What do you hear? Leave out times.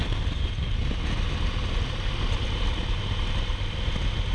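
2008 Yamaha Roadliner's V-twin engine running steadily at cruising speed, under a constant rush of wind noise.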